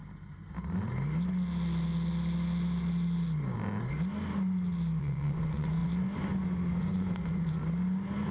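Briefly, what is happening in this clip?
Yamaha Apex snowmobile engine, a four-stroke four-cylinder, idling.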